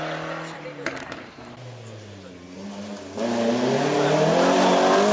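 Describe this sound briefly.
Two rally cars driven hard, one after the other. First a Ford Escort RS Cosworth's turbocharged four-cylinder accelerates toward the camera, its note climbing and dropping back at each gear change.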